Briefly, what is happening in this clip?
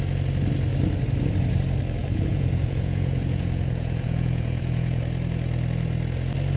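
Suzuki GSX-R600 inline-four engine.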